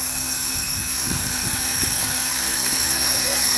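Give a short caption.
Radio-controlled model helicopter: a steady high whine from its motor and rotors over low gusty noise while it flies.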